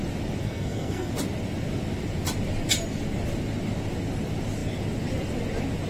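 Steady low rumble of a bus's engine and tyres heard from inside the cabin while it drives at speed, with a few short sharp clicks about one and a half to two and a half seconds in.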